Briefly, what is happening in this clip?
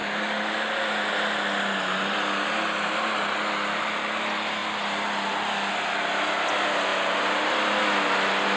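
Super Stock pulling tractor's alcohol-burning engine running flat out under the load of the weight-transfer sled, its pitch sagging slightly as the load builds.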